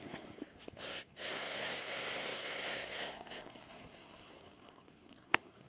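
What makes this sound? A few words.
pouring water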